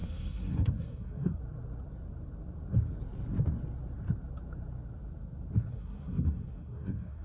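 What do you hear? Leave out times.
Car cabin noise while driving slowly on a wet road: a steady low rumble of engine and tyres.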